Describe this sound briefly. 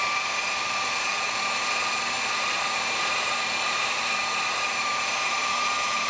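Electric rotary polisher with a foam buffing pad running steadily against car paint, a high whine whose pitch steps up or down slightly several times as the pad is worked across the panel.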